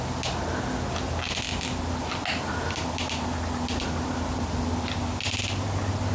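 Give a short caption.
Soft scattered clicks and two short runs of rapid ratcheting ticks from a hot glue gun's trigger feed as glue is run along an edge, over a low steady hum.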